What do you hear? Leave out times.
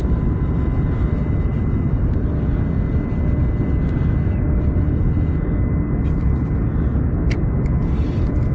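Steady low wind rumble on the camera's microphone, with scattered light clicks and knocks from handling the rod and reel.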